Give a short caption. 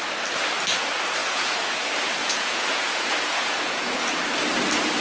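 Steady rain falling into a puddle on bare ground, with the patter and tick of single drops striking the water.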